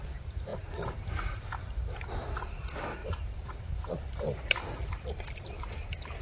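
Pigs foraging and eating acorns: faint, short grunts and snuffles mixed with scattered small crunching clicks, over a low steady rumble.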